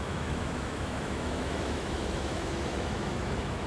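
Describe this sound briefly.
Road traffic.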